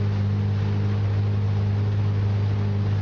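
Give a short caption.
Boat engine droning steadily under the rush of water spray and wind buffeting the microphone.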